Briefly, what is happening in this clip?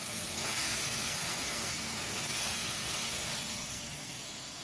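Whole tomatoes sizzling steadily in hot oil in a frying pan, being turned with a metal spatula.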